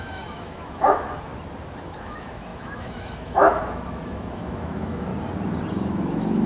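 Two short, sharp animal calls, about two and a half seconds apart, over quiet outdoor background; a low engine-like hum builds near the end.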